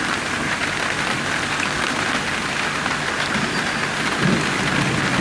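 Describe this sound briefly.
Rain pattering steadily on calm water, many fine drops.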